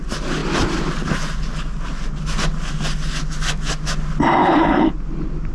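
Cloth rag rubbing and wiping over a washing-machine drum seal: faint scratchy handling noises, with a short louder rush of noise about four seconds in.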